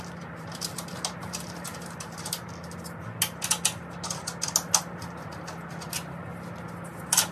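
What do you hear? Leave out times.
Scattered, irregular light clicks and taps of gloved hands handling parts and tools on an engine, over a steady low hum.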